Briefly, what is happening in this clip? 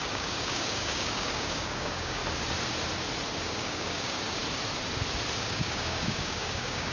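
A steady rushing outdoor noise.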